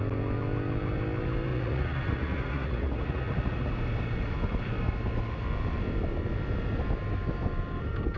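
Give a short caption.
Motorcycle engine accelerating through the gears, its pitch rising and dropping back at each shift, over road noise. A two-tone siren alternates steadily alongside.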